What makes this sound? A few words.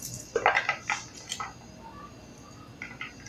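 knife chopping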